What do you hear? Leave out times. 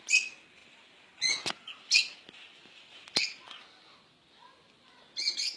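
Small caged finches giving short, sharp chirping calls at irregular intervals, with a few wing flutters mixed in.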